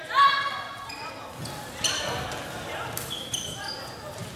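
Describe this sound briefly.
Floorball game sounds in a large sports hall.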